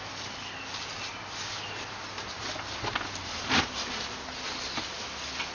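Outdoor background hiss broken by a few short knocks, the loudest just before four seconds in.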